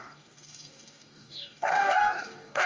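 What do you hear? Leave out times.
Dog yapping: sharp barks in clusters of two to four.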